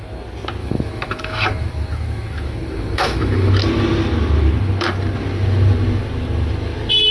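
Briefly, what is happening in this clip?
Plastic toy vehicles knocking and clattering as they are moved about by hand, with a few sharp knocks.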